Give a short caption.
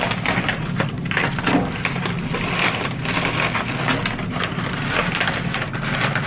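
Crinkle-cut paper shred and a glossy foil pouch rustling and crackling as the shred is stuffed into the pouch by hand, a steady run of many small crackles.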